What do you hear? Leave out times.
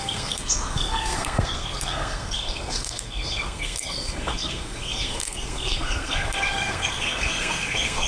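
Birds chirping and chickens clucking on and off, with a few sharp snaps of long beans being broken by hand.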